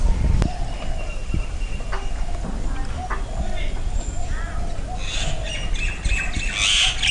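Birds calling repeatedly over a low outdoor rumble, with a busier run of sharper calls in the last two seconds before the sound cuts off suddenly.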